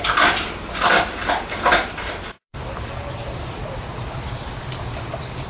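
Four short rustling scuffles in the first two seconds, then the sound cuts to a faint, steady outdoor background with a low hum.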